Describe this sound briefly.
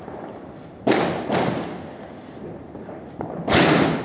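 Coronation Panchavatar sky shot firing: sharp bangs, about four of them, each trailing off with an echo.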